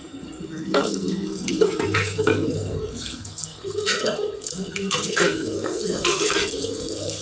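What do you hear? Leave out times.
Vegetables being stirred in a metal kadhai.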